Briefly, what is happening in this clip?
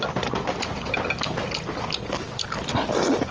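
A person eating stir-fried rice noodles with chopsticks: repeated slurps of noodle strands and chewing, with many small clicks in between.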